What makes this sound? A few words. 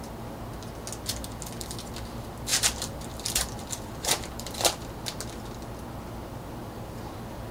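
trading cards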